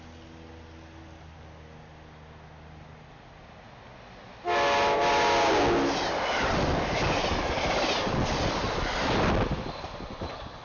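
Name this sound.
train horn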